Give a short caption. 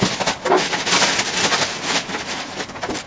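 Cardboard box and styrofoam packing handled while a PC tower case is unpacked.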